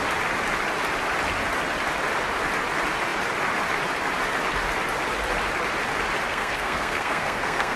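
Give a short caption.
Audience applause: dense, steady clapping that slowly grows quieter.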